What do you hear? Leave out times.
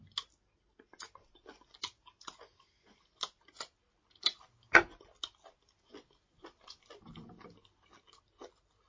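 Close mouth sounds of a person chewing cocoyam fufu with bitter leaf soup.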